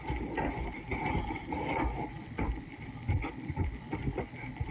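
Foam insert being pushed and pressed down into a hard plastic carrying case: irregular light knocks and rubbing against the plastic.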